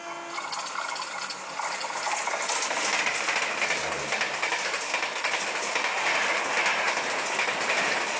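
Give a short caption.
An Indian Railways WDP3A diesel locomotive passes close by on the next track.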